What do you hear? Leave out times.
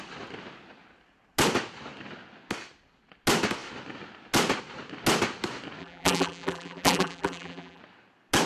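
A 49-shot, 30 mm calibre Brocade War 49 firework cake firing.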